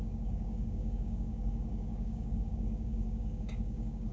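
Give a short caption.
Freight train of covered grain hopper cars rolling over a steel truss bridge.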